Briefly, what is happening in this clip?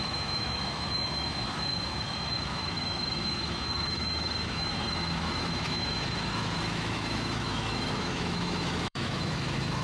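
Boeing 747 freighter's jet engines running at taxi power as the aircraft turns on the runway: a steady rumble with a high, steady whine.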